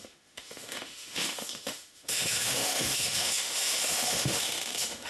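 Soft rustling of a paper instruction booklet. About two seconds in, a sudden, much louder dense rubbing and rustling of polystyrene foam packaging being handled in its box, with a few knocks.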